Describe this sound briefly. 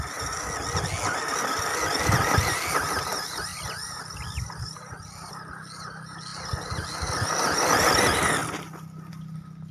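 Brushless motor of a ZD Racing B10E 1/10 RC buggy (3650-size, 3900 kV, run on 3S) whining as the buggy is driven hard over rough grass, rising and falling with the throttle, with low rumbling underneath.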